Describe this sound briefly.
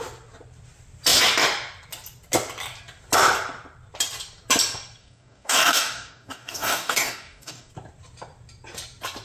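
Broken pieces of a Chrysler 300B model car cracking, crunching and clattering under high-heeled shoes, with heel strikes on a concrete floor. A string of irregular sharp snaps, a few much louder than the rest.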